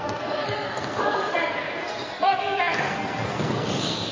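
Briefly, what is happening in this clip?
Youth handball game in a sports hall: a handball bouncing on the wooden floor among near-continuous shouting voices of players and coaches, echoing in the large room.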